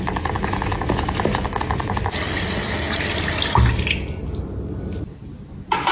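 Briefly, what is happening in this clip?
Tap water running and splashing over a plastic compact case in a sink while it is scrubbed with a brush and rinsed.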